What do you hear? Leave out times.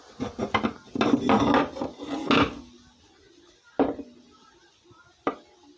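Handling noise from a steel axe head and its leather sheath being picked up, turned over and set down on a flat surface.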